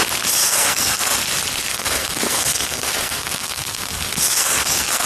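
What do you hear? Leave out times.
Wood campfire crackling.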